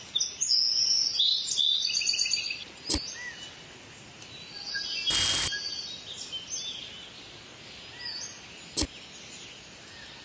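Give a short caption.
Birds chirping, with two sharp clicks.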